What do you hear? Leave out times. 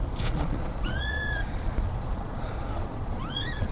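Kittens mewing.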